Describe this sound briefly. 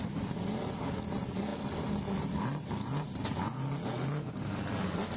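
Racing car engines idling and being blipped, the revs rising and falling again and again in a loud, continuous engine din.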